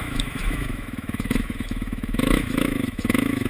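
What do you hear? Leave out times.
Honda CRF four-stroke single-cylinder dirt bike engine, heard from on board while it is ridden hard, revving up and down over and over. Rattling knocks from the rough ground run through it.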